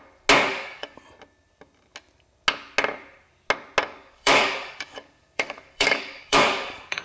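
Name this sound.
hammer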